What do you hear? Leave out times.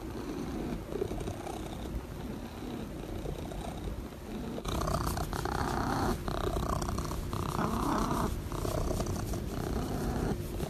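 Domestic long-haired cat purring steadily while being scratched under the chin, a sign that it is content.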